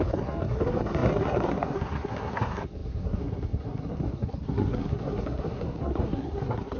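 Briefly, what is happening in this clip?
Wind buffeting the microphone over the running noise of a moving vehicle.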